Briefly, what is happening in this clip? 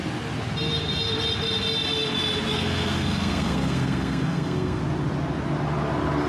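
A motor vehicle's engine running.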